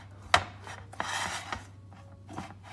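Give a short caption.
Fork scraping through crumbly flour-and-egg dough in a glass mixing bowl: irregular rasping strokes with sharp clicks of the tines against the glass.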